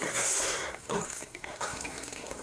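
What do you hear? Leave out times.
Fingers mixing rice with nettle dal and scraping a stainless steel plate, with close-miked chewing and mouth sounds.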